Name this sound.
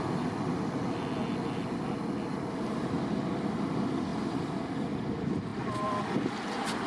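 tram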